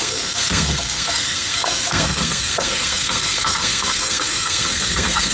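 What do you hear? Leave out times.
Chicken and vegetables sizzling in a metal wok while a wooden spatula stirs and scrapes through them, with scattered sharp knocks.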